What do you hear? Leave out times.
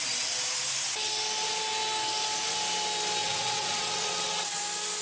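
Wood lathe with a hand-held tool working a spinning piece.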